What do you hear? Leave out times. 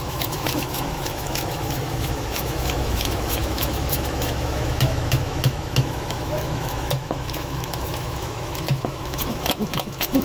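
A spoon scraping and clicking against a plastic bowl as a thick garlic-mayonnaise spread is stirred, in irregular short clicks over a steady low hum.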